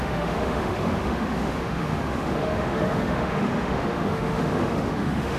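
Motorboat engine running steadily as a small bowrider cruises past, a constant low rumble with water wash.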